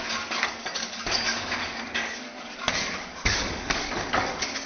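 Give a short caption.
Gloved punches thudding into a hanging heavy punching bag in an irregular run of strikes, a few of them harder than the rest.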